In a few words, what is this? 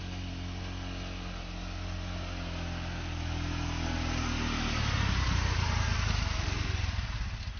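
utility vehicle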